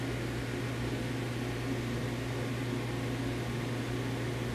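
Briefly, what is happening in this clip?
Steady whir of cooling fans and air handling in an FM broadcast transmitter room, over a strong low hum, with a faint thin whine higher up.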